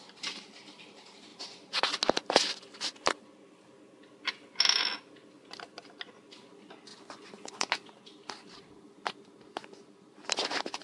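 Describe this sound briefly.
Handling noise: scattered clicks, taps and short scrapes as a small soldering iron and its cable are moved about on a wooden desk, with a faint steady hum underneath.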